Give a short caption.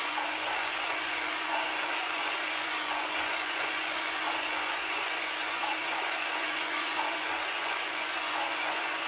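Haynes build-your-own clear-plastic four-cylinder model engine running on its small battery-powered electric motor: a steady mechanical whir of motor, gears and moving parts with a constant low hum. It starts suddenly at switch-on and runs evenly on fresh batteries.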